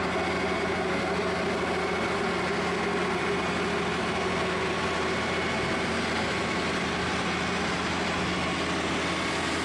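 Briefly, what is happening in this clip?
Engine of a compact sidewalk rotary snow blower running steadily.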